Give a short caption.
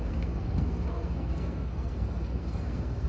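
Outdoor marina ambience.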